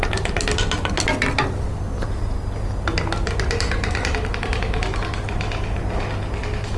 I wanted to find a way of sounding the architecture of Hart Street, and so I played the old iron railings with a stick. I like when the seagulls join in.